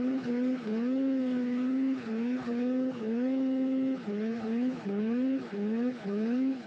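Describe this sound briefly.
Mountain snowmobile's two-stroke engine revving up and down again and again as the throttle is worked through the snow.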